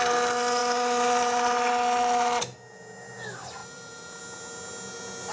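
Quick CNC K6100A router's spindle running with a steady high-pitched whine while milling acrylic. It cuts off suddenly under two and a half seconds in and is followed by a whine falling in pitch. Near the end a whine rises and settles as the spindle spins up again.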